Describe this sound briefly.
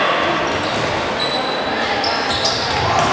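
Indoor football being played in a sports hall: the ball kicked and bouncing on the hall floor, with players' shouts echoing in the large room.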